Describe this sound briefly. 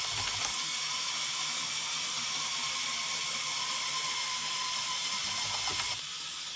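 Lego Technic vehicle's electric motors and plastic gear train running, a steady high whine with fast clicking from the gears.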